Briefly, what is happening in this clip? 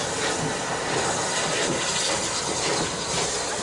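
SR rebuilt 'West Country' class 4-6-2 steam locomotive No.34028 Eddystone departing and passing close by, with a loud steady hiss of steam.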